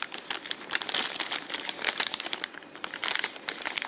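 Clear plastic bag crinkling as it is handled and turned over in the hands: a rapid, irregular crackle.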